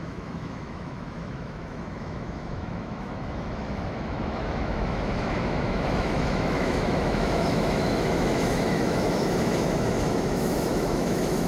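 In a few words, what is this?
subway train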